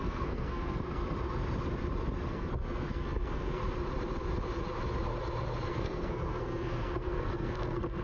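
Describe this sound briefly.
Steady wind rush on the onboard action camera's microphone of a road racing bicycle at race speed, with heavy low rumble and a steady hum underneath.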